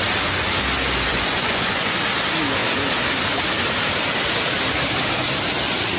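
Steady rushing of a cascading waterfall spilling down rock ledges.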